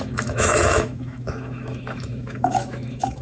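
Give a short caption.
A person slurping chewy instant ramen noodles off chopsticks and chewing them.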